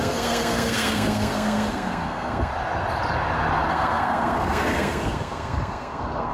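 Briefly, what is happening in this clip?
1981 Yamaha XJ750 Seca's air-cooled inline four passing at speed.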